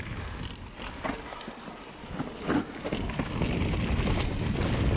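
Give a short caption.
Mountain bike rolling over a rocky trail: a steady rush of tyre and wind noise on the microphone, broken by frequent knocks and rattles as the wheels hit rocks.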